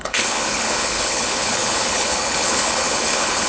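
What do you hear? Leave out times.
TIG welding arc on stainless steel, a steady hiss.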